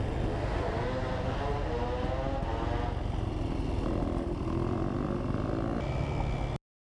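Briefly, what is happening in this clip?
Enduro dirt-bike engine revving, its pitch rising and falling as the rider accelerates and eases off.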